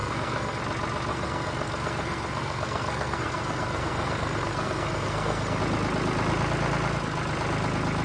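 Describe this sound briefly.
Tractor engine idling, steady with an even low pulse.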